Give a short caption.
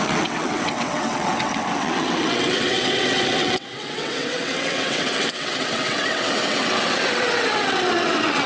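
Ride-on 5-inch gauge miniature locomotives running on garden track, heard in several short takes.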